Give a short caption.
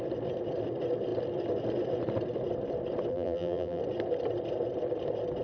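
Steady rush of tyres and wind from a bicycle ridden at about 40 km/h on a city road: a constant mid-pitched hum that does not change.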